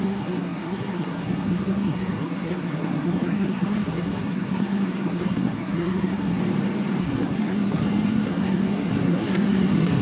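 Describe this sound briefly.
A steady low mechanical hum.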